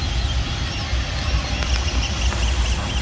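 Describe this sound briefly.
Ender 3 Pro 3D printer running a print: a steady low hum from its fans and motors.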